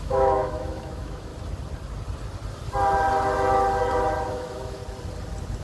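Diesel locomotive air horn sounding a chord of several tones: a short blast, then a longer one, as the train nears a road grade crossing, over a steady low rumble.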